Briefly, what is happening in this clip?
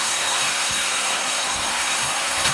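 Vacuum cleaner running steadily, a rushing sound with a high tone in it. Over it a cat crunches dry kibble from a bowl, with scattered small crunches and clicks.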